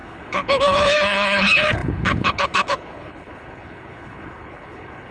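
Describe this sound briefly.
White domestic goose honking.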